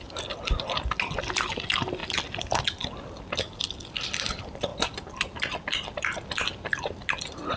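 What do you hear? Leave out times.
Close-miked eating: a man chewing and biting mouthfuls of fried meat and fried rice, a dense run of quick crunches and wet clicks, with three louder low thumps spread through the stretch.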